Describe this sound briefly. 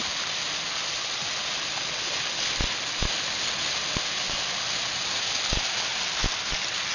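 A car ploughing through a mud pit: a rush of splashing mud and water that grows steadily louder, with several sharp knocks against the body.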